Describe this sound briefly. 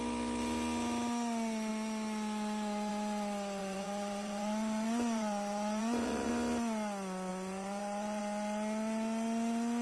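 Top-handle chainsaw running at full throttle as it cuts through logs, with a steady high pitch.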